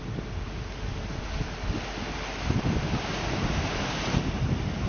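Wind buffeting the microphone with an irregular low rumble over a steady rush of wind and water. About halfway through the rushing hiss swells for a couple of seconds, then drops off suddenly.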